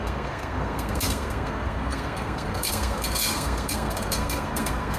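Irregular light clicks and ticks over a faint steady hum, with a few louder clicks about one and three seconds in.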